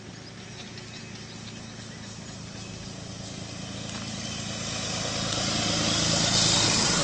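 Large truck's engine running as it approaches, a steady low hum with rising tyre noise that grows steadily louder, loudest near the end.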